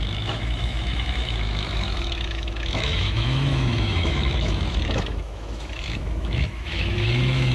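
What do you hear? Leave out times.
Heavy diesel engine of earth-moving machinery running throughout, its pitch rising and falling several times as it is revved up and let back down, with a steady high whine above it.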